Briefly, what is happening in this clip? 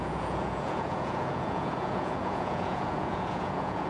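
Interior noise of a LiAZ 6213.22 articulated city bus while driving: a steady hum of engine and road noise that does not let up.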